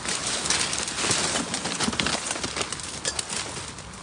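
Leaves and dry twigs rustling and crackling as a person forces their way into dense undergrowth, a busy run of small snaps and brushing that eases off near the end.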